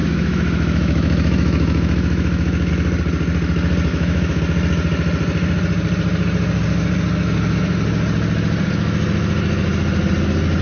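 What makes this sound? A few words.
motorcycle engine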